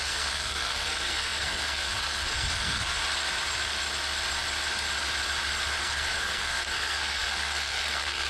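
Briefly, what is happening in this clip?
Scale RC vibrating screener running: a steady rattling mechanical whir from its small vibration motor and conveyor drive, with soil and stones rattling over the perforated screen deck.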